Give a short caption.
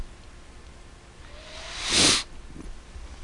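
A man's voice ends a word.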